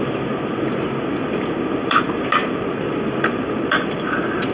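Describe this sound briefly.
Metal spoon clinking and scraping in a bowl as someone eats.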